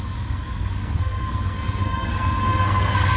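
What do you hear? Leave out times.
Freight train approaching and passing.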